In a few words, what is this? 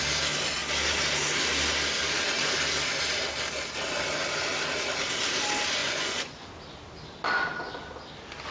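aerosol spray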